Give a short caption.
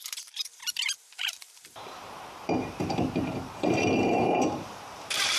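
Clinks, taps and knocks of hand tools and metal brake parts being handled while the wheel and brake hardware come off and the new rotor goes onto the hub.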